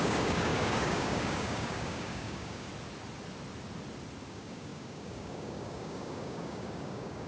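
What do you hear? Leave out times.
Ocean surf breaking and washing up the beach.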